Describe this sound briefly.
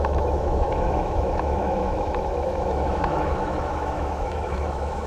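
Steady low rumble of wind and tyre noise picked up by a bicycle-mounted action camera riding on asphalt.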